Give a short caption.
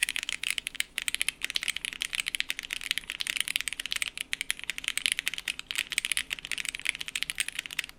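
Fast, continuous typing on a Bubble75 prototype mechanical keyboard with Pinoko switches and EVA foam dampening: a dense stream of keystroke clacks.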